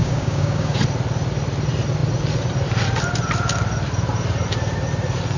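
Bamboo pole being jabbed down into the soil, giving a few short knocks, over a steady low hum.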